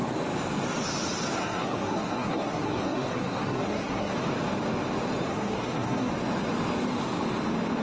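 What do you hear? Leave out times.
Steady, loud, unbroken machinery din of a steel hot rolling mill for TMT bar running: drive motors, roller tables and rolling stands, with a faint steady hum underneath.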